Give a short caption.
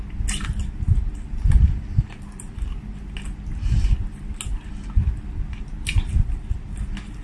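Close-miked chewing of a slice of pork, soft and wet, with scattered sharp mouth clicks and smacks.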